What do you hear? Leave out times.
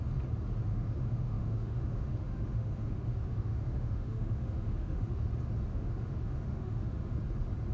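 Car driving on snowy roads: a steady low rumble of tyre, road and engine noise with no change in pace.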